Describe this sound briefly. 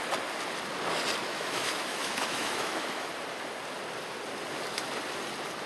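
Sea surf washing against the rocks at the foot of a rocky shore ledge: a steady rushing wash that swells a little now and then.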